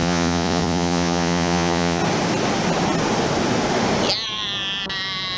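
Loud, steady rushing of blown air at a store entrance. About four seconds in it gives way to a hollow whooshing with a slightly falling whine.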